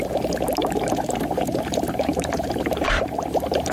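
Liquid bubbling and popping in a steaming pot, a low, steady crackle of small bubbles. A single short knock sounds about two and a half seconds in.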